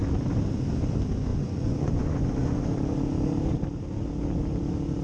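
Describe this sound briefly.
Motorcycle on the move, heard from the rider's seat: the engine runs under a heavy rush of road and wind noise.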